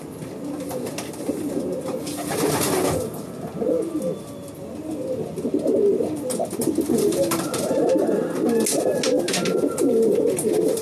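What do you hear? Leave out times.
Many racing pigeons cooing together in a small loft, a continuous low overlapping warble, with a few short rushes of noise now and then.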